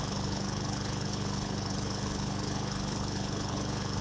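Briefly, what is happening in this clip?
Briggs & Stratton 450E single-cylinder overhead-valve lawn mower engine pull-started after a carburettor clean.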